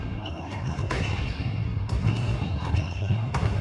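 Badminton rally: sharp racket strikes on the shuttlecock and short sneaker squeaks on the hardwood court, over the hum of a busy sports hall.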